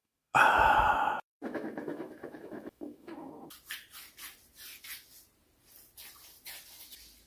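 A brief, loud pitched cry about half a second in, then faint, quick rubbing strokes of a hand spreading shaving lather over a stubbly face, a few strokes a second.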